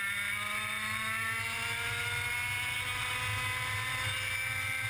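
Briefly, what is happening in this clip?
Racing kart's engine heard up close from the kart itself, at full throttle. Its pitch climbs along each straight and drops sharply when the kart slows for a corner, several times over.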